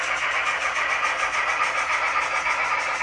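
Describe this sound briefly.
N scale model train running steadily along the track: its small motor and metal wheels on the rails make an even, unchanging mechanical noise.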